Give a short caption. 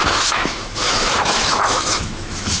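Sheets of paper rustling and crackling as they are leafed through by hand on a desk, in two busy spells with a short lull between.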